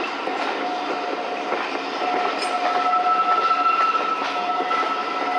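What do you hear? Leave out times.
Passenger coach rolling over jointed track and pointwork, wheels clicking irregularly over the rail joints.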